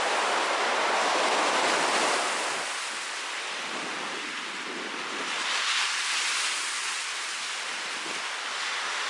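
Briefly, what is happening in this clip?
Small lake waves breaking and washing up a sandy beach.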